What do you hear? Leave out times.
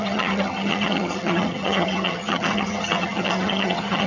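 Indesit washing machine turning its drum during a 90 °C boil wash: a steady motor hum with wet laundry sloshing and knocking as it tumbles.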